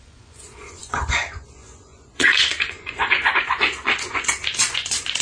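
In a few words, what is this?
sniffing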